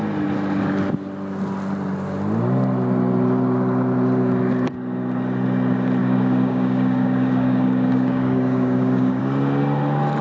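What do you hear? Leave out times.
1993 Sea-Doo XP personal watercraft's two-stroke engine running under way, its pitch rising and falling as the throttle is worked.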